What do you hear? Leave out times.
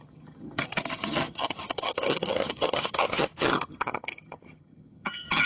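Plastic toy knife scraping and tapping on a plastic cutting board as toy plastic vegetables are cut and pulled apart, with scattered clicks and a stretch of scraping.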